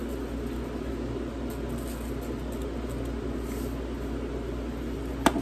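Steady low hum of kitchen room noise, with a single sharp click about five seconds in.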